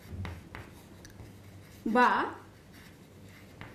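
Chalk writing on a chalkboard: a run of short taps and scrapes as letters are written.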